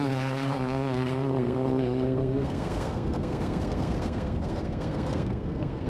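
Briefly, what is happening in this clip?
Engines of Volkswagen Beetle-bodied off-road race cars running hard.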